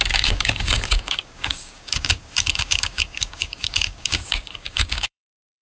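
Typing on a computer keyboard: quick, irregular key clicks that stop a little before the end.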